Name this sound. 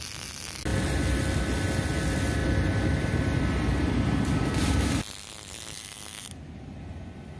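welding and grinding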